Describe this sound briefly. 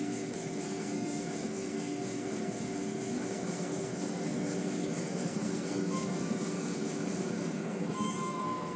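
Automatic tunnel car wash running: a steady mechanical hum from its motors, layered over a hiss of water spray and brushes.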